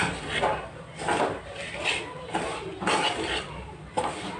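Spoon scraping and stirring grated coconut and chilli powder as it dry-roasts in a metal pan, in uneven strokes about once or twice a second.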